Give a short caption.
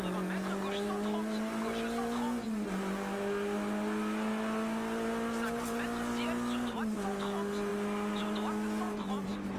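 Renault Clio RS rally car's four-cylinder engine at high revs, heard from inside the cabin.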